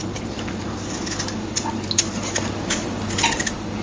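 Small knife peeling the skin off an apple cucumber: a string of short, crisp slicing and scraping sounds at an irregular pace, with a couple of longer rasping strokes.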